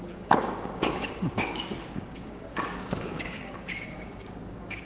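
Tennis rally on a hard court: a quick series of sharp racket strikes on the ball and ball bounces, about seven in all, the loudest about half a second in.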